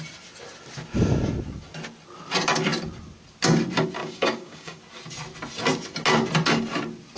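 Sheet-metal motor access cover on the underside of a microwave being handled and fitted against the casing: scraping and rubbing of metal with scattered sharp clicks and knocks, the loudest a little before four seconds in and again past six seconds.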